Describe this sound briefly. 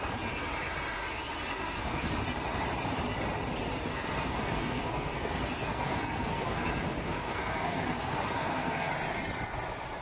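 Express passenger coaches passing at full speed.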